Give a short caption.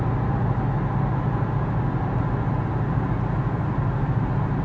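Steady engine and road noise inside a Ford Mustang's cabin, cruising at highway speed: an even low rumble that does not change.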